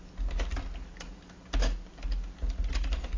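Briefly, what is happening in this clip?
Typing on a computer keyboard: irregular keystrokes in short runs.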